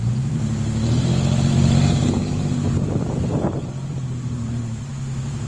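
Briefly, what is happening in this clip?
4x4 SUV engine working under load as the vehicle climbs out of a stream and up a steep dirt slope.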